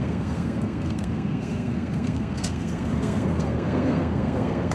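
Steady low rumble of a Shinkansen bullet train's passenger cabin while the train is under way, with a few light clicks.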